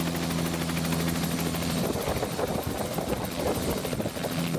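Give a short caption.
Bell 206 JetRanger helicopter running on the ground.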